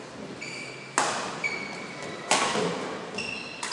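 Badminton rally: sharp racket hits on the shuttlecock, two about a second and a half apart and a third near the end, with short high squeaks of court shoes on the floor in between.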